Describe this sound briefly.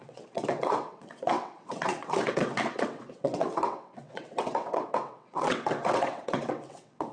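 Plastic sport-stacking cups clattering in rapid runs of taps as they are stacked up into pyramids and collapsed back down on a stacking mat.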